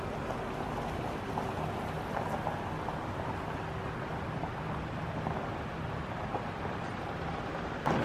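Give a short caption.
A small flatbed truck's engine running at low speed as it drives slowly closer, with a steady low hum.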